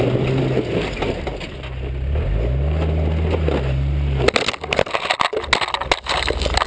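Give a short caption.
An off-road 4x4's engine revving up and down several times as it crawls over rough ground.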